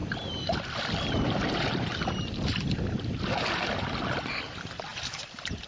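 Paddles dipping and splashing as an inflatable rowboat is rowed in to the bank, with water sloshing and a few knocks.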